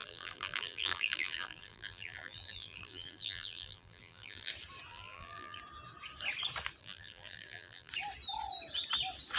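Birds chirping and calling in short rising and falling notes over a steady high hiss, with scattered short clicks.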